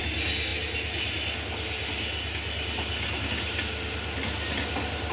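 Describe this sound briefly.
An Indian Railways express hauled by two diesel locomotives.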